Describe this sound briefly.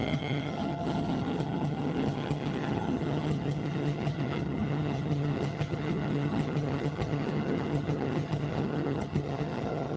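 Keisei electric commuter train passing over a level crossing.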